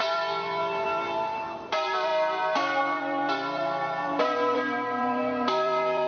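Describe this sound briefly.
Bronze church bells of a five-bell Barigozzi set in B, rung by rope in the Ambrosian full-circle system.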